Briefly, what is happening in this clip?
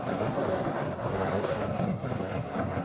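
BMW GS motorcycle's boxer-twin engine running steadily under way.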